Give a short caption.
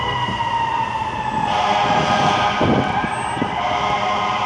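Fire truck siren wailing.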